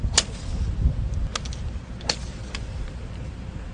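Golf balls struck by drivers on a practice range: one sharp crack about half a second in, then three fainter, more distant strikes, over a steady low rumble.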